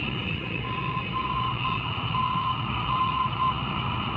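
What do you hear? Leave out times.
Shortwave receiver audio from an SDRplay RSP2: steady radio static with a Morse code (CW) signal, a single-pitched tone keyed on and off in short and long beeps, coming in three runs. A fainter wavering tone sits higher up in the noise.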